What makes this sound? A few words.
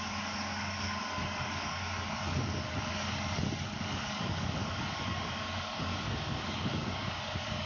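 excavator engine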